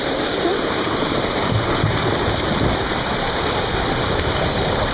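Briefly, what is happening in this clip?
Steady rush of water running down a waterslide flume, with no pauses or changes.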